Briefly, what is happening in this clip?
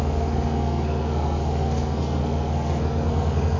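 Steady low engine hum of idling machinery, with the sound changing abruptly a few times.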